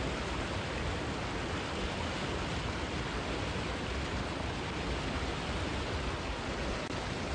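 Steady rushing of river water, an even hiss that does not let up.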